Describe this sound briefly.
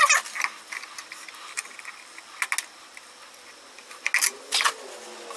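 Short metallic clicks and rattles from hand work on a classic car's headlight, as the retaining-ring screws are started and turned with a screwdriver.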